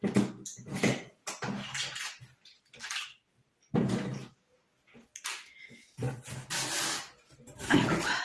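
Paper catalogues and packaging being pulled out of a cardboard box and handled: a run of short, irregular rustles and bumps, with a longer stretch of paper rustling near the end.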